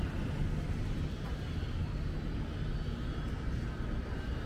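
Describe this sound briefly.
Steady low rumble of outdoor noise with a fainter hiss above it, unbroken throughout.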